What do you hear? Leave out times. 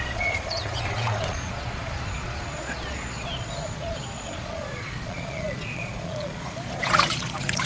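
Shallow muddy water sloshing and splashing as hands grope along the bottom, with a few sharper splashes scattered through. Birds call throughout.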